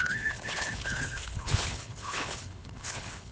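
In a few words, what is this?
footsteps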